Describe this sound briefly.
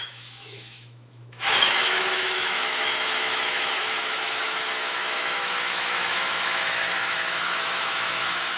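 SDS hammer drill boring a hole into a 6-inch concrete floor slab, running steadily.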